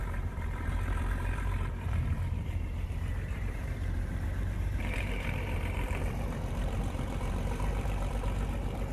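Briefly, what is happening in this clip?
Engines of several 4x4 off-road vehicles idling and running close by, a steady low hum.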